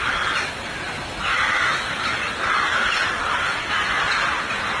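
An animal calling harshly over and over, one call roughly every second, over a steady background hiss.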